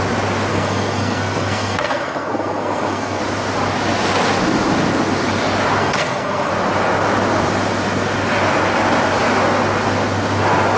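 Steady machinery noise from automatic packaging machines in a workshop, with a constant low hum, broken twice by a short sharp click about four seconds apart.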